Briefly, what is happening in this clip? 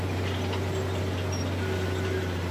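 Bulldozer's diesel engine running at steady revs, a low, even drone that does not let up.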